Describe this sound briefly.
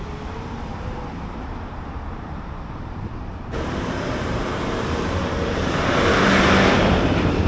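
Road traffic noise with a steady low rumble.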